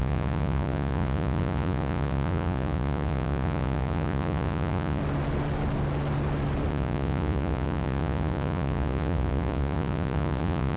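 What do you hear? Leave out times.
Quadcopter drone's motors and propellers humming steadily, with wind buffeting the microphone.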